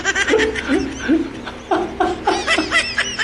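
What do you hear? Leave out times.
A man laughing behind his hand, held-in laughter in a string of short bursts.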